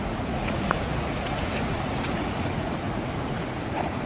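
Small birds chirping in short, repeated high notes over a steady outdoor hiss, with a single sharp click about a second in.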